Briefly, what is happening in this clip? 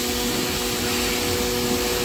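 DYLECT Ultra Flow Plus 1900-watt electric pressure washer running steadily while spraying, a constant motor hum under the hiss of the water jet.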